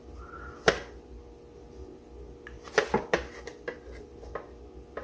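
Small plastic bit box being handled and turned in the hands, showing its repaired hinge: a sharp click about half a second in, then a short cluster of light plastic clicks and knocks about two and a half seconds in, with faint ticks between.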